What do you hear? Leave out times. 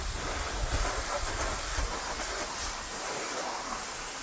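High-pressure washer spraying a small truck: a steady hiss of the water jet striking the metal body and chassis, with a low rumble underneath. The hiss swells and changes as the jet moves across different surfaces.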